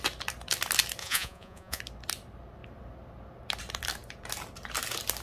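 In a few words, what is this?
plastic bag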